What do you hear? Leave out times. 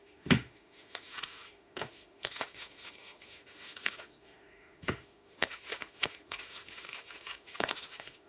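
Trading cards being slid and flicked through the hands with a foil pack wrapper rustling: a quiet, irregular string of soft clicks and short rustles, with a few sharper taps.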